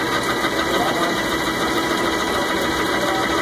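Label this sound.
metal lathe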